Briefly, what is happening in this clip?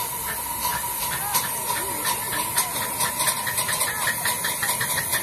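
Ride-on miniature live-steam locomotive pulling a passenger train away.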